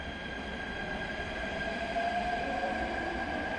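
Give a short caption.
Series E127 electric multiple unit pulling out of the platform and accelerating past, its traction motor whine rising in pitch over the rolling of the wheels.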